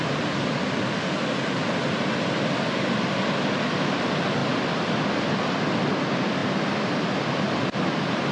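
Steady rush of water, an even noise without surges or breaks.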